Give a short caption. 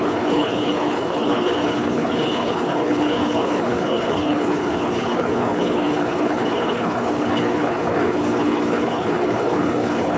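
Metal lathe running steadily while its tool bit turns a taper on a spinning wooden dowel.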